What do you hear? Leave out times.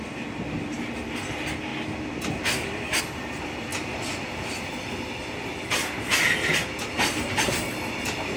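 A DD200 diesel-electric locomotive's engine runs steadily as it hauls a container freight train away, its note rising and falling slightly as it gathers speed.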